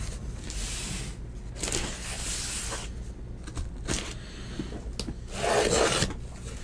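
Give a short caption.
Cardboard case box being handled and opened: a few drawn-out rubbing and scraping swishes of cardboard against cardboard and the table.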